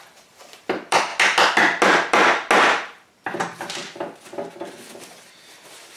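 A quick run of about eight sharp knocks over two seconds as a freshly glued 3D-printed plastic leg is pounded into its hub to seat it flush. Then softer paper-towel rustling as the joint is wiped.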